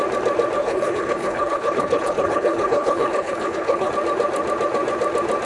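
Bernette B38 computerized sewing machine stitching a satin-stitch decorative pattern at medium speed. It runs steadily, with a constant motor whine over the quick, even strokes of the needle.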